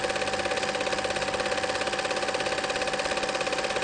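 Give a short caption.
Film projector running steadily: a continuous mechanical whirr with constant humming tones.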